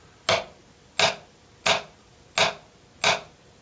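Wooden drumsticks striking a rubber drum practice pad: five short, even taps about 0.7 s apart. They are slow single strokes, each struck from the same height and let bounce back up.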